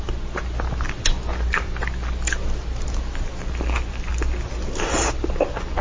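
Close-miked eating of spicy sauce-coated dumplings: biting and chewing with wet mouth clicks, smacks and soft crunches, and a short hissing sound about five seconds in.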